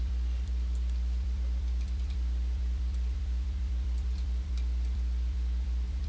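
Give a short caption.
Computer mouse clicking now and then, faint and irregular, as holes are picked one by one, over a steady low hum.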